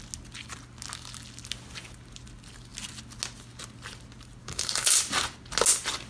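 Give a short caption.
Glossy, crunchy floam slime full of foam beads being kneaded, poked and stretched by hand.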